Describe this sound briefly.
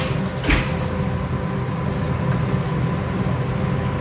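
Wooden spatula stirring chicken and vegetables in a pot.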